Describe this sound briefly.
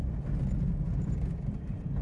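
Car cabin noise while driving on an unpaved dirt road: a steady, deep rumble of engine and tyres on the packed earth.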